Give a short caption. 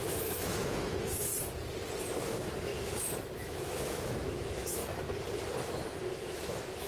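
Freight train of autorack cars rolling past at speed: a steady rumble of steel wheels on the rails, with brief high-pitched wheel squeals now and then.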